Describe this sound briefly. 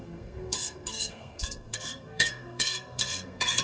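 A metal spoon scraping and knocking corn kernels out of a stainless-steel strainer into a blender jar: a quick series of short scrapes and clinks.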